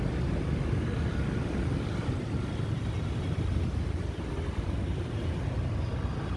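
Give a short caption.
Riding on a motorbike taxi through city traffic: a steady low rumble of the motorbike, road and passing air, with several short, high horn toots from scooters around it.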